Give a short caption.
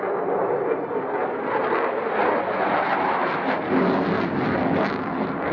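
Eurofighter Typhoon fighter jet's twin EJ200 turbofans running in afterburner during a display pass.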